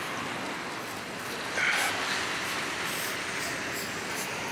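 Steady city street noise: a continuous hiss of traffic on wet roads, with a short higher-pitched sound about one and a half seconds in.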